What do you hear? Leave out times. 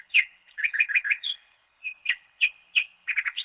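Bird chirping.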